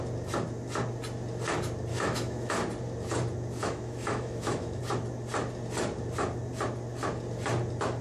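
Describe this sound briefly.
Chef's knife cutting thin slices of vegetable into julienne on a cutting board.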